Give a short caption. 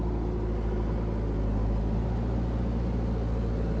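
Diesel engines of a JCB 3DX backhoe loader and a farm tractor running steadily, a constant low hum with no breaks, while soil is loaded into the tractor's trolley.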